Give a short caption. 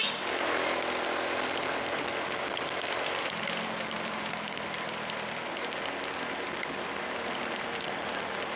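Ride in a motor vehicle along a wet road in the rain: engine running with shifting pitch over the hiss of tyres on wet pavement and rain.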